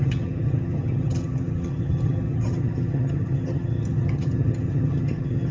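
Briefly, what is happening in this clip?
Eating by hand: chewing and small mouth clicks, with fingers working cooked rice on a plate. A steady low hum runs underneath.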